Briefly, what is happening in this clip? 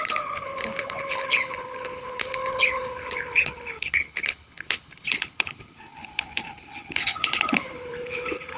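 Firewood crackling and snapping in an open-fire stove, with irregular sharp pops throughout.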